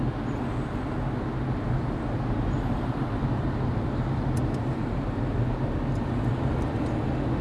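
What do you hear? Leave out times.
Steady highway road and engine noise heard inside a vehicle's cabin cruising at about 60 mph, with a tractor-trailer running close alongside.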